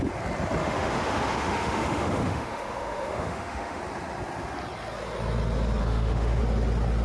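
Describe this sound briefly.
Several central air conditioner and heat pump outdoor condenser units running in cooling mode: a steady compressor hum under the rush of the condenser fans.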